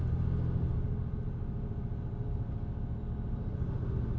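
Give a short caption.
Diesel engine of a Mercedes-Benz Citaro C2G hybrid articulated bus, heard from the rear seats in front of the engine as the bus drives.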